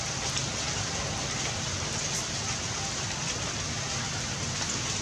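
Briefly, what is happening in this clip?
Rain falling on wet pavement and puddles.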